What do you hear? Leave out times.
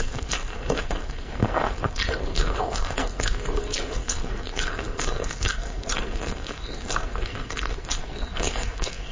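A person chewing mouthfuls of rice and curry close to the microphone, with many quick mouth clicks.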